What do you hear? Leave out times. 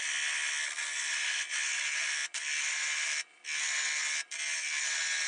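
Turning tool cutting a resin blank spinning on a wood lathe, roughing it toward a sphere.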